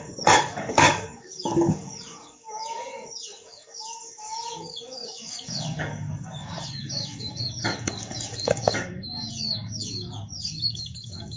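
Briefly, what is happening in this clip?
Cleaver chopping through a fish on a wooden block.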